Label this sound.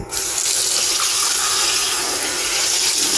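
water tap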